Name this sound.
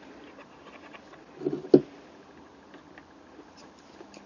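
pliers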